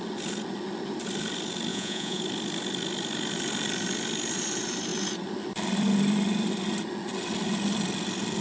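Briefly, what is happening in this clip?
Wood lathe spinning a segmented vase of glued light and reddish wood while a turning tool cuts it, a steady scraping hiss of shavings coming off with many brief breaks.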